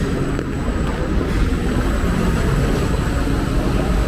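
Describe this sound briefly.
Steady rumble of city street traffic.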